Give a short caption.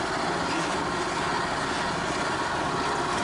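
Small engine running steadily as a tracked Yanmar farm machine is driven slowly down the loading ramps off a truck.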